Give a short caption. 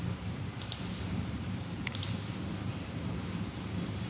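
A few sharp computer mouse and keyboard clicks.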